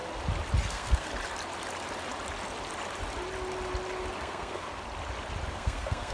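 Steady rush of flowing river water, with a few low thumps about half a second in.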